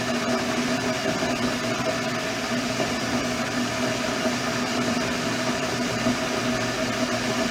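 Electric kettle heating water, not yet at the boil: a steady hiss with a faint low hum running through it.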